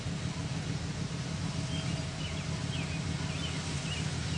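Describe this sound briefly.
Diesel locomotives of an approaching freight train heard from a distance.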